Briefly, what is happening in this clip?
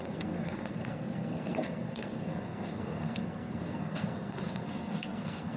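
Ketchup squeezed from a plastic pouch onto a ceramic plate, with crinkling of the packet and scattered small clicks and squishes, over a steady low hum.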